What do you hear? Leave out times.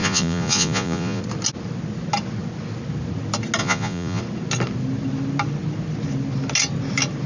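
Scattered sharp metallic clicks and taps of locking pliers and small metal fittings being handled while fitting parts on a live steam model locomotive, over a low steady hum.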